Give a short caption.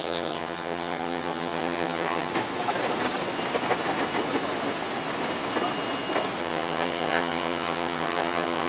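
521-series electric train running on the track.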